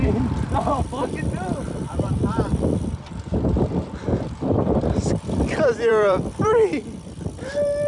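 Wind rumbling on the microphone while riding along with a group of road cyclists, with wordless calls from a rider: a wavering call about five and a half seconds in and a long held call near the end.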